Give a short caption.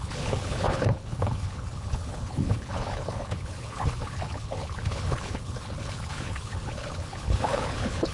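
Tap water running into a stainless steel bowl of wild chives (dallae) as hands swish and rinse them, with splashes throughout.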